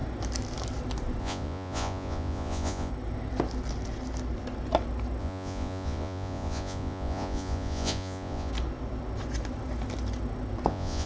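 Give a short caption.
Scattered light clicks, taps and faint rustles from hands handling things at a desk, over a steady low hum.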